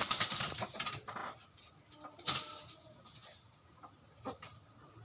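Chickens scuffling in a fight: a loud flurry of wing flapping lasting about a second, a second shorter flurry about halfway through, then a few faint taps.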